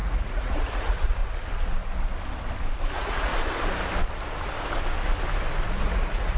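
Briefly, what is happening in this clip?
Small waves washing in over shallow water at the shoreline.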